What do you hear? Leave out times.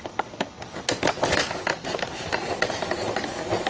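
Scattered small clicks, taps and rustles in a small room.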